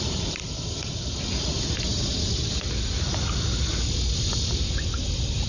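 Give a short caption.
A few sharp clicks and taps as a frying pan is settled on a wire campfire grill and a plastic bottle of cooking oil is opened and tipped into it, over a steady background of insects.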